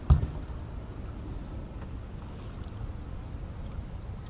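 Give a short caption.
Low steady rumble of wind on the microphone aboard a small fishing boat.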